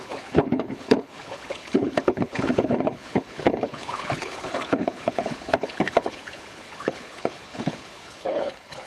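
Water splashing and sloshing in a large metal basin as hands scrub apples and then mangoes, with many short, irregular splashes.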